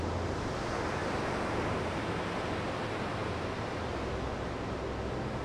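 Sea surf: waves breaking and washing in, a steady, even rush of noise.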